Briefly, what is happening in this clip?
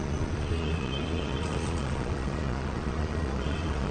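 Downtown street traffic: a steady rumble of passing cars.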